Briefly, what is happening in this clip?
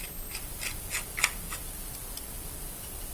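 Screwdriver tightening screws on a Kodak Brownie Bull's-Eye camera.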